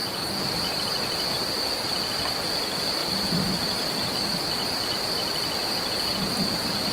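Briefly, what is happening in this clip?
Crickets chirping steadily.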